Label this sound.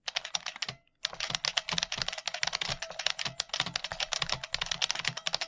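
computer keyboard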